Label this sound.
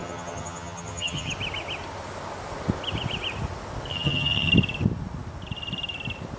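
animal call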